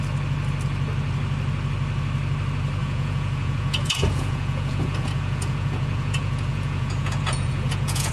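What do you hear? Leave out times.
Tow truck engine idling steadily.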